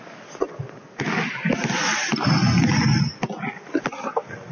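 Basketball dribbled on a hardwood gym floor: about seven sharp echoing bounces, evenly spaced a little over half a second apart, with a brief high squeak near the middle.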